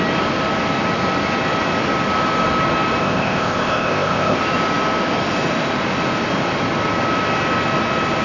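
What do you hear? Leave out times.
Jet airliner engines running.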